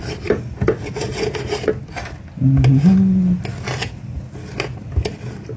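Kitchen knife chopping sliced turkey and salami into small pieces, with repeated short clicks and scrapes of the blade against the dish underneath. About two and a half seconds in, a brief hummed voice sound rises in pitch for about a second.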